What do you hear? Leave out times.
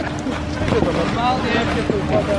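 Ski-slope bustle: distant voices of other skiers over a steady hum, with a few sharp clacks as skis and poles knock on the snow.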